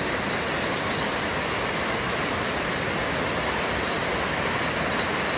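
Mountain stream rushing over rocks and through small rapids: a steady, even rush of water.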